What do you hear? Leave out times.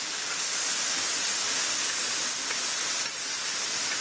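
Steady sizzling hiss of food frying in a large pilaf cauldron, with a few faint crackles.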